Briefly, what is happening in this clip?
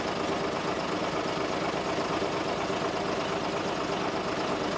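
Narrow-gauge diesel locomotive's engine idling steadily at close range, an even, unchanging drone.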